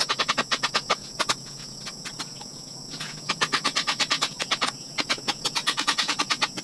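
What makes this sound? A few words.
hand saw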